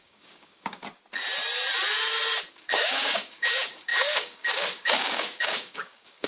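Aimsak cordless drill-driver running screws in to fasten plastic stand legs onto a TV. It starts with one long run with the motor pitch rising and falling, then a string of short trigger bursts as the screws are driven home and snugged, with another longer run near the end.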